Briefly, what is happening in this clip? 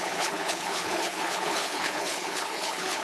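Twin-shaft shredder running and chewing up whole car tyres: a steady machine tone under continuous irregular crunching and crackling as the cutter teeth tear the rubber.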